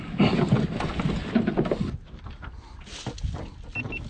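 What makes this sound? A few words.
cooler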